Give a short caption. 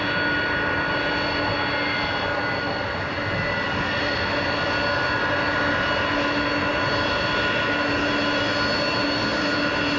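Turbofan engines of KC-46 and KC-135 tanker aircraft running at taxi power: a loud, steady jet rush with a constant whine.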